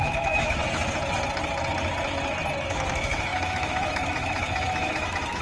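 Eicher 548 tractor's three-cylinder diesel engine running steadily, working the hydraulic tipper while the trailer body is raised to dump soil.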